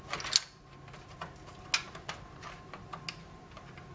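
Computer power-supply cables and their plastic connectors being handled and pushed into place inside a metal PC case: a scraping rustle about half a second in, then a few sharp clicks and taps.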